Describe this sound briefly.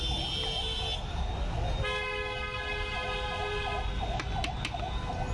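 Street traffic: vehicle horns sounding in long held blasts, one after another, over a siren wailing in a fast warble.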